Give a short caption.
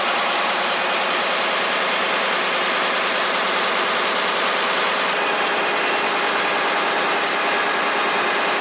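Twelve-tower 2003 Heidelberg Mercury web offset newspaper press running at speed: a loud, steady mechanical din with several constant hums and whines layered over it.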